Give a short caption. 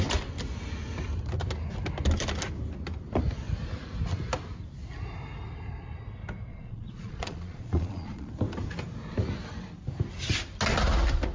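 Exterior hinged door being tried on its newly installed threshold.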